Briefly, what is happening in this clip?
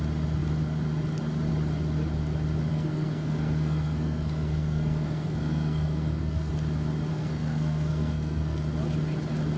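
Cabin noise of a Rockwell Twin Commander Jetprop 840 in flight: the steady drone of its twin Garrett TPE331 turboprops.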